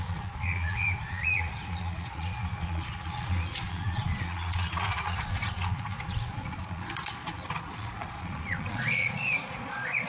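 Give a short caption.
Steady low rumble of riding along an asphalt road.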